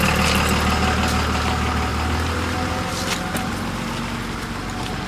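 A large vehicle's engine running steadily with a low hum that fades gradually toward the end, with a few light clicks over it.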